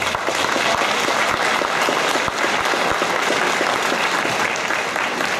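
Audience applauding, rising quickly at the start and then steady, dense clapping.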